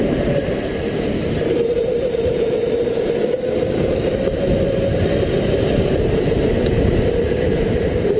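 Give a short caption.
Electric go-kart motor whining under way.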